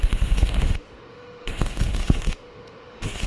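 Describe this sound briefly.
Stick (arc) welding a thin steel pipe to a steel plate.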